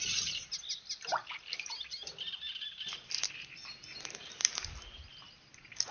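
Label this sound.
knife sharpening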